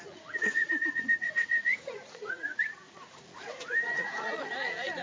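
Whistling: two long, steady high notes, one about half a second in and one about three and a half seconds in, with a short rising note between them.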